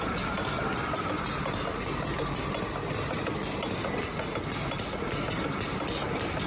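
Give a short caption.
Bouillon-cube wrapping and cartoning line running, with a steady mechanical hum and a thin whine.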